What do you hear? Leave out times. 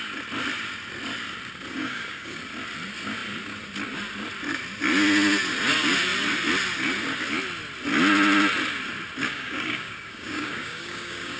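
Several enduro dirt bikes idling at a start gate, with their engines repeatedly blipped.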